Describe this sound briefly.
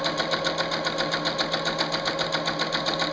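Electric sewing machine stitching a seam through layered quilting cotton.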